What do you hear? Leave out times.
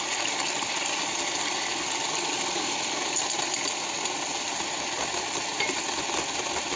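Electric hand mixer whisking egg whites in a stainless steel bowl, beating them into meringue.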